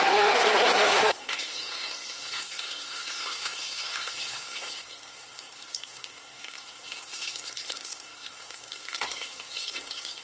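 Silicone spatula stirring thick, cheesy cooked pasta in a metal stockpot, making soft wet squelching and scraping sounds with small clicks. A louder steady noise cuts off abruptly about one and a half seconds in.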